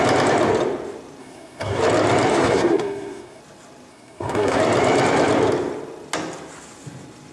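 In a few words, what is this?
sewing machine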